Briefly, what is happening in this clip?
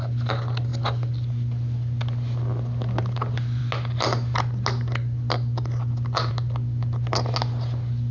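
Acrylic puzzle pieces clicking and tapping against each other and the acrylic tray as they are lifted, slid and set down by hand: scattered sharp clicks, a few in quick pairs, over a low steady hum.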